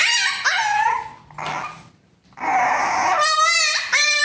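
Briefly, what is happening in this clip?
A dog whining and yipping: a string of short high calls that bend up and down in pitch.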